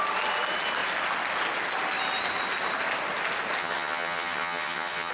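Large theatre audience applauding, with a few cheers and whistles, slowly dying down.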